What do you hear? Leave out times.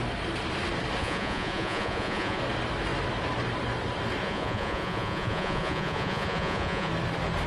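Lionel O gauge model trains running on three-rail metal track: a steady rumble of wheels with the hum of the locomotive motors.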